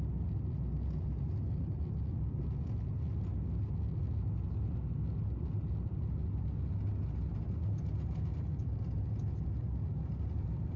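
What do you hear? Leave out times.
Inside the cabin of an Airbus A350-1000 during takeoff: its Rolls-Royce Trent XWB engines at takeoff thrust, a loud, steady deep rumble.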